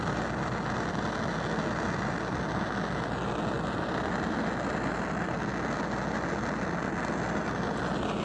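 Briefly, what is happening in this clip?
Hand-held gas torch burning with a steady rushing noise as it heats a nickel-copper fuel line joint for soldering.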